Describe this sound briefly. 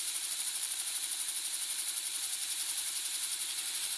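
Compressed air hissing through a LEGO two-cylinder model 'steam' engine as it runs, with a fast, even pulsing in the hiss.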